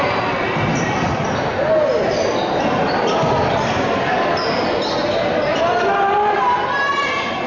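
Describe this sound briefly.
Spectators' voices filling a school gym during a basketball game, many people talking and calling out at once at a steady level, with a basketball bouncing on the hardwood court.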